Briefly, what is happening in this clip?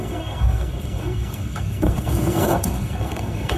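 Scattered small clicks and handling noise of hands working a stripped wire into a plastic connector on a scooter's wiring.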